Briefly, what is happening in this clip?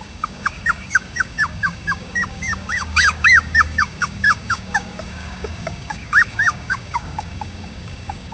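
Young puppy crying.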